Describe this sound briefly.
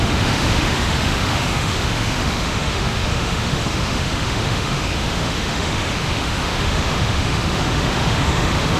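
Large ocean surf breaking against a lava-rock coast.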